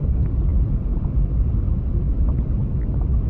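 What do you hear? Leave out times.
Underwater ambience: a steady, deep rumbling wash of water noise with faint, scattered ticks and pops through it.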